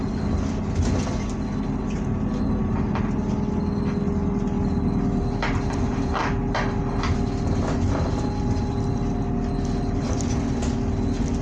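Cabin running sound of a 2019 Isuzu Erga city bus (2DG-LV290N2) on the move: the steady hum of its four-cylinder diesel under road noise. The engine note changes a little before halfway, and a few sharp rattles or knocks come from the cabin, one at the very start and two together about halfway through.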